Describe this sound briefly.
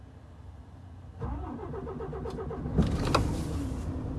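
Paccar Euro 6 diesel engine of a DAF CF440 truck, heard from inside the cab: a few clicks from the ignition.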